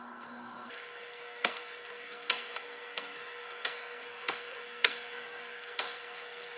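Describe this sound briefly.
Plastic trim clips and the plastic radiator-support cover snapping and tapping into place under hand pressure.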